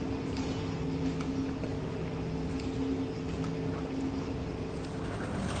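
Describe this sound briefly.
Food depositing machine and factory machinery running.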